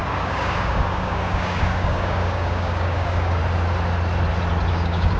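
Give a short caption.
Steady rushing of road traffic passing on the road below, with a steady low hum underneath.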